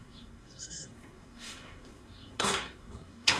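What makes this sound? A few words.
handling noise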